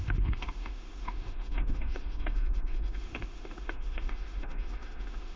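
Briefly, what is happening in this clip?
Scattered knocks and clicks of handling in a gyrocopter's open cockpit over gusts of wind rumbling on the microphone, with no engine running.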